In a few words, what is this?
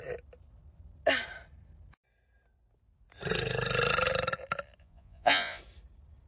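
burp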